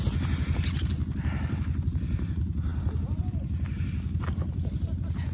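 ATV engine running with a steady low rumble, with faint voices in the background.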